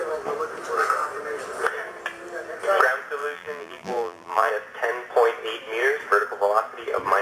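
Speech only: voices talking over a thin, radio-like mission-control intercom loop.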